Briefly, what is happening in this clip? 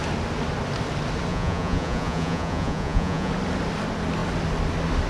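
Outboard engines of a catamaran center-console boat running at slow speed, a steady low hum, over a hiss of wind and water.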